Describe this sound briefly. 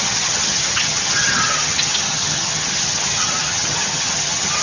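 Green banana slices deep-frying in hot oil: a steady sizzle with scattered small pops.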